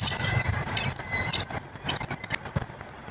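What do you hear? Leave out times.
Small songbirds chirping.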